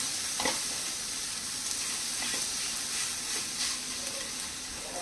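Silicone spatula stirring and scraping grated dry-coconut stuffing in a nonstick pan, with a light, steady sizzle as it roasts on a low flame and a few short scrapes of the spatula.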